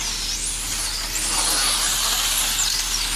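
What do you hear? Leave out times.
Electric 1/10-scale PRO10 pan cars racing, their motors whining high and rising and falling in pitch as they accelerate and brake through the corners.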